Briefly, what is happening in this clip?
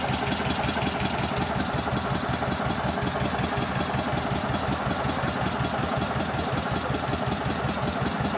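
1990 Eicher tractor's diesel engine running steadily.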